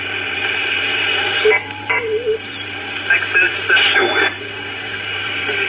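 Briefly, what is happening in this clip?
Kenwood TS-590 HF transceiver's receiver audio in upper sideband while being tuned onto the 17-metre band at 18.150 MHz: a steady hiss of band noise with several steady whistling tones and snatches of garbled voices.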